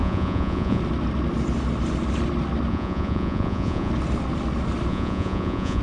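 Boat engine idling, a steady low hum.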